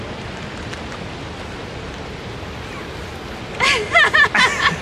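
Steady rushing hiss of water along a rocky shore, then, nearly four seconds in, a run of short, loud, high-pitched squeals.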